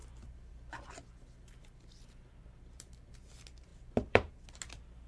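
Trading cards and plastic card holders being handled: faint slides and light clicks, with a sharp double clack a little past three and a half seconds in as something is set down.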